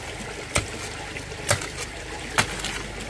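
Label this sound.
knocks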